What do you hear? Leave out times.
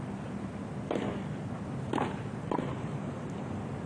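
Tennis ball struck by racquets in a serve and rally: six sharp hits, unevenly spaced, the first being the serve, over a low steady crowd hum.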